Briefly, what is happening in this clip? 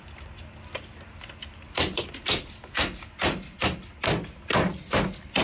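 Hand striking a plastic roof rail cover again and again to snap it down onto its mounting clips.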